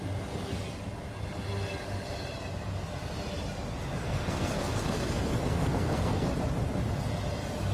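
Autorack freight cars rolling past: a steady rumble and clatter of steel wheels on rail, with a faint high wheel squeal in the first few seconds. The noise grows louder about halfway through.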